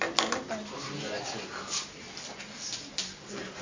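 Chalk on a blackboard as figures are written: a few sharp taps in the first half-second, then lighter scattered taps and scrapes.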